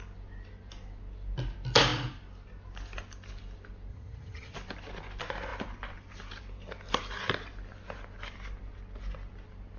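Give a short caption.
Scissors cutting the packing tape on a cardboard parcel: scattered crisp snips and clicks.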